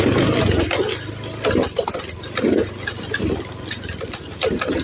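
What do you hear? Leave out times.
A vehicle engine running steadily on a rough unpaved road, with frequent knocks and rattles as it jolts over the ruts.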